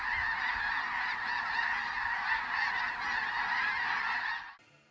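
A large flock of snow geese in flight, hundreds calling at once in a dense, continuous chorus of honks. The chorus drops away sharply shortly before the end.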